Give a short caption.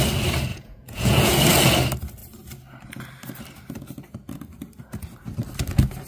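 Wicker basket being turned and slid across a tabletop.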